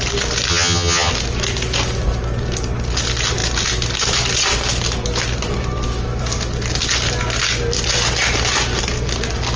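Foil trading-card pack wrappers crinkling and tearing as packs are opened and handled. The irregular sharp crackles come in bunches: one about half a second in, a longer run in the middle, and another near the end.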